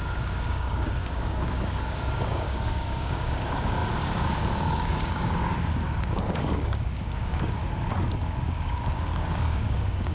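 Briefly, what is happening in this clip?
Wind buffeting the microphone and tyres hissing through standing water while riding along a road in heavy rain, with a faint steady whine underneath.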